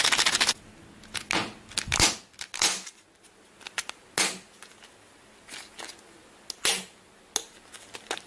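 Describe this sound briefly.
Kinder Joy egg being opened by hand: foil and plastic packaging crinkling and tearing in several long stretches, with sharp single plastic clicks and snaps between them.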